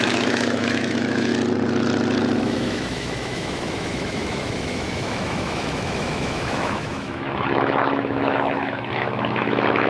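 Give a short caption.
Boeing-Stearman PT-17 biplane's seven-cylinder Continental radial engine and propeller running steadily in flight.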